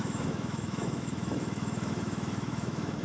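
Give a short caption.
Motorcycle engine running steadily while riding, heard from on the bike itself.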